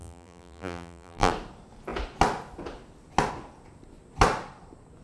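Kitchen knife chopping cucumber on a cutting board: sharp knocks about once a second, with lighter strokes in between.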